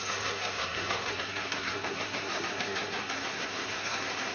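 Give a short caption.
Hafco AL250G metal lathe running steadily with a hum while turning a cast brass hammer face.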